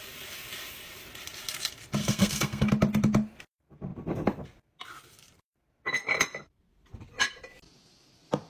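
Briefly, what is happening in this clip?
Downy Light scent beads poured from their bottle into a glass jar: a rattling hiss of small beads falling onto glass, in several pours with pauses between.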